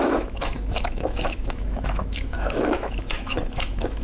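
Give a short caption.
Close-miked eating sounds of a person eating thick noodles from a spicy broth: constant wet chewing and mouth clicks.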